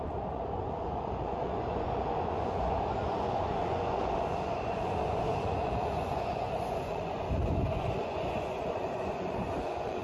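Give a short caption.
Washington Metro subway trains moving through underground stations: a steady rumble with faint whining tones from the cars and wheels.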